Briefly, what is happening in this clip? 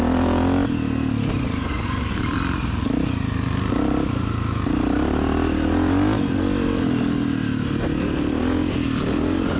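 Honda CRF250F dirt bike's single-cylinder four-stroke engine running steadily as it is ridden along a dirt track, its pitch rising and falling slightly with the throttle.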